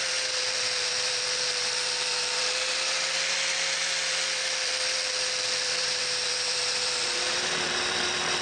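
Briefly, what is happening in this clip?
Electric angle grinder with a sanding disc running steadily with a constant whine while shaping a wooden knife-handle scale.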